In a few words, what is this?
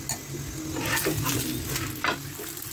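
frying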